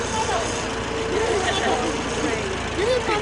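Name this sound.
tractor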